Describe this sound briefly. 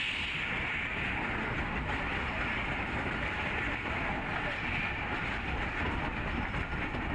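Passenger train coaches running at speed, heard from a coach window: a steady rumble of wheels on rails mixed with the rush of air.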